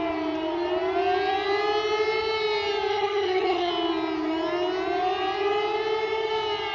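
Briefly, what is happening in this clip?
Air-raid siren wailing.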